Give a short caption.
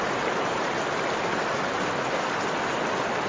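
Steady, even rushing sound of running water, like a stream recording, with no change in level.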